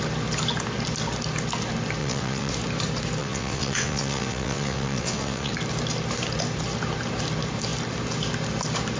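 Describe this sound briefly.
An Australian Shepherd/Great Pyrenees mix dog licking and lapping at an ice cream bar, making faint wet clicking and smacking sounds at an irregular pace over a steady low hum.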